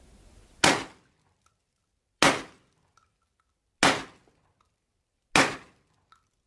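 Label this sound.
shotgun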